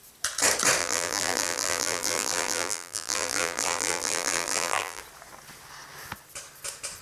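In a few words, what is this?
paintball marker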